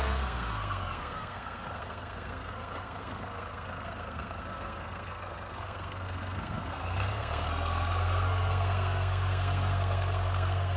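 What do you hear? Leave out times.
2007 John Deere 6520 tractor's diesel engine running as it drives.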